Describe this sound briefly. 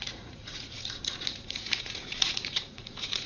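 Thin clear plastic bag crinkling and rustling in quick, irregular crackles as it is handled and small diamond-painting tools are pulled out of it.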